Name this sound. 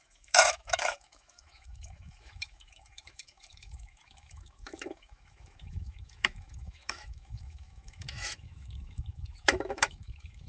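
pouring water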